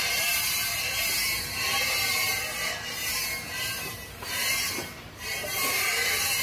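Heavy cast iron lapping plate being pushed back and forth over a granite surface plate: a steady rasping rub that swells and fades with each stroke and drops off briefly about four and a half seconds in. The lapping is picking up the granite plate's high spots and leaving its low spots untouched.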